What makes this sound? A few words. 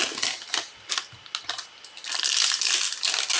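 card pack wrapper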